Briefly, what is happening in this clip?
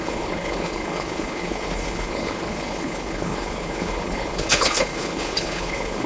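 Scattered sharp metallic clinks and taps of hand tools and fittings as a fuel injection pump is fitted to a diesel engine, some in quick clusters, over a steady background hum.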